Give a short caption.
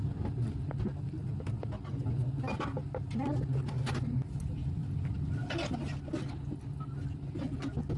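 Steel knife cutting through set barfi in a plastic tray, with scattered short taps and scrapes as the blade meets the tray, over a steady low hum.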